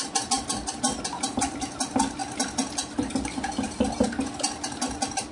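Whisk beating eggs and cream in a small bowl, with quick, even clicks against the bowl at about six strokes a second. The whisking stops about five seconds in, then a few more clicks follow near the end.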